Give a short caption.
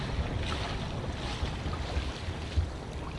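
Wind buffeting the microphone and water rushing past the hull of a sailboat under sail.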